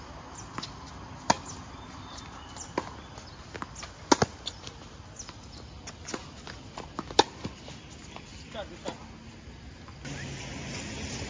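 Tennis ball struck by rackets and bouncing on a hard court during a rally: a series of sharp pops spaced a second or more apart, the loudest a quick double pop near the middle.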